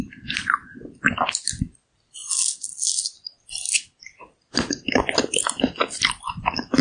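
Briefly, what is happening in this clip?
Close-miked biting and chewing of a coated mint chocolate-chip ice cream bar, its coating crunching in many sharp crackles, with a few short pauses.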